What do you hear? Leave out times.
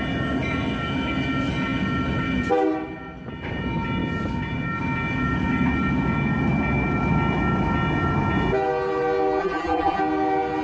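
Diesel freight locomotive horns sounding long multi-note chords, over the rumble of locomotives and cars passing close at a grade crossing. The chord breaks off and changes pitch abruptly several times.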